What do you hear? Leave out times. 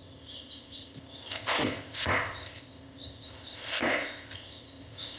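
Knife cutting through watermelon and knocking on a cutting board: about ten sharp chops at irregular intervals.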